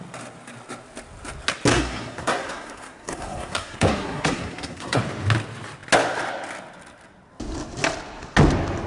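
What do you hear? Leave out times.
Skateboard wheels rolling over a smooth hard floor in a tiled underpass, broken by many sharp clacks of the board popping and landing on tricks.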